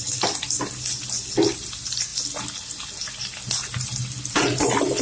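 Chopped onion frying in hot oil in a kadai with a tempering of dried red chilies, cumin seeds, garlic and curry leaves: a steady sizzle full of quick crackles, with a burst of louder pops near the end.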